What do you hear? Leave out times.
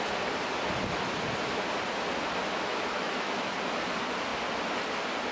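Fast mountain river rushing over rocks: a steady, even rush of water.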